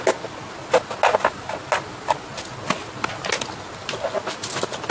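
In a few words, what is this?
laptop case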